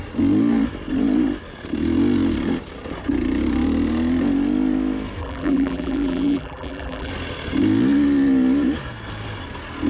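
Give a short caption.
GasGas EC300 two-stroke dirt bike engine being ridden hard, revving up and down continually with the throttle, its pitch rising and falling and the sound dropping briefly each time the throttle is rolled off.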